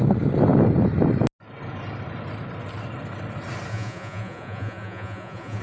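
Truck engine running loud and rough as the lorry hauling a tracked paddy combine harvester drives up. The sound drops out just under one and a half seconds in, and a steady, quieter engine idle follows.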